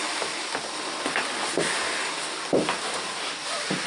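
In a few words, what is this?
handling noise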